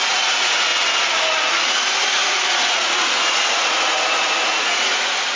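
Electric power tool grinding into a block of ice: a steady motor whine that wavers slightly in pitch, over a hiss of cut ice.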